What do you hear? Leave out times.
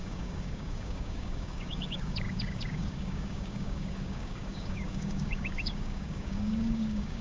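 Steady rush of falling water from a waterfall, with small birds chirping in quick runs of three or four short high notes a few times, over a low steady hum.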